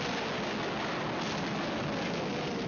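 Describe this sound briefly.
Artillery barrage: a steady roar of shell explosions and rumble.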